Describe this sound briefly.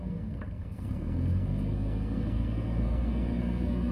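Diesel engines of earthmoving machines, a JCB backhoe loader and an excavator, running steadily.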